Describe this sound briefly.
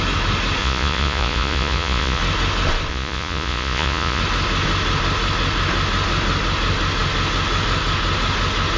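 Vehicle engine and road noise on a drive.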